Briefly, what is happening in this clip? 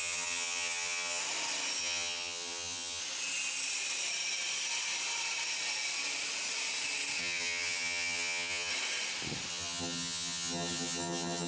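Automatic jelly-cup feeding and packaging machine running: a steady mechanical whir with a high hiss that comes and goes.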